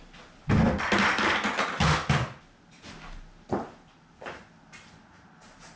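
A plastic five-gallon bucket set down on a wooden floor, a rough run of knocks over about two seconds, then a few footsteps.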